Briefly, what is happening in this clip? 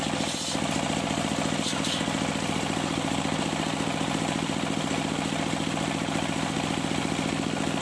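Large circular saw bench (serkel) ripping African wood (Maesopsis) into planks.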